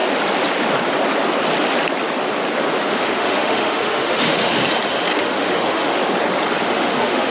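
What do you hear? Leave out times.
Fast river water rushing over a rocky bed: a steady hiss.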